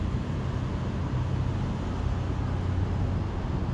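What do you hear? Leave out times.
Steady low engine drone with a constant hum, running unchanged throughout.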